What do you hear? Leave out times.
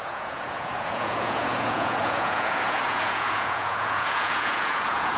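A road vehicle passing by.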